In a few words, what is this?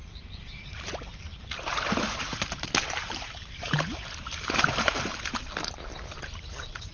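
fish splashing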